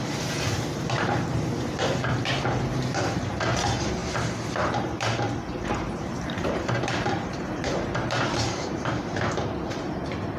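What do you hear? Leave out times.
Plastic spatula knocking and scraping against a nonstick wok while stirring wet bottle gourd and moong dal kootu.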